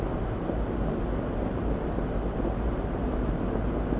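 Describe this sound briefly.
A car being driven at about 30 mph, heard from inside the cabin: a steady rumble of tyres on a wet road with the engine running underneath.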